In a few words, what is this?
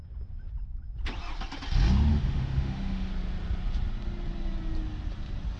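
car engine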